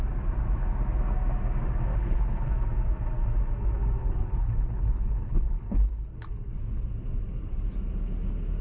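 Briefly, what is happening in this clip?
Car driving on city streets.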